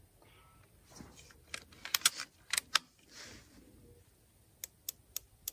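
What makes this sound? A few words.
air rifle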